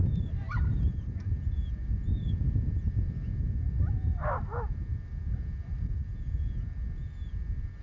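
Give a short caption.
Deerhounds in a few short bursts of high yelps and barks, over a steady low rumble.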